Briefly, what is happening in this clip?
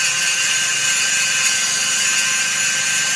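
A power tool running steadily in a steel workshop: a hissing whine with a few fixed high tones that does not change in pitch or level.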